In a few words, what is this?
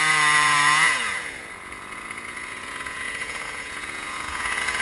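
chainsaw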